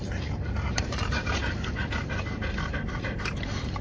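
A dog panting steadily at close range, with faint crunches of chewing.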